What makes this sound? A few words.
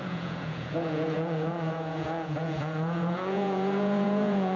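rally car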